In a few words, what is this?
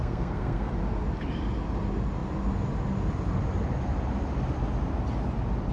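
road traffic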